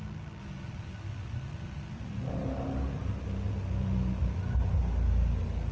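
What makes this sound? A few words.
rumble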